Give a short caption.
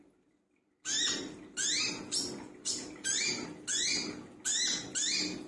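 Brown-throated sunbird (kolibri kelapa) calling.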